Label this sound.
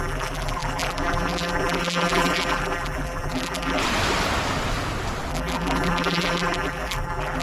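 waves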